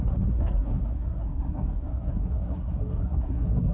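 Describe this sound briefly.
Low, uneven rumble of a moving vehicle with wind buffeting the microphone, and scattered light clicks and rattles over it.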